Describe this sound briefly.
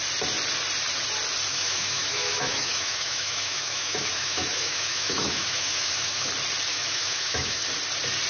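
Chicken and bell pepper strips sizzling in a hot frying pan while a wooden spoon stirs them, with a few scrapes and knocks of the spoon against the pan.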